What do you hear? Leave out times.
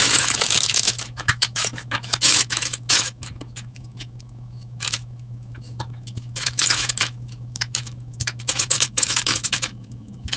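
Plastic LEGO bricks clicking and rattling as they are handled and pressed together, in many short irregular clicks.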